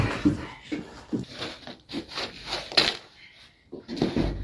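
Irregular rustling and light knocks of freshly baked naan flatbreads being handled and stacked by hand, with one sharper click about three seconds in.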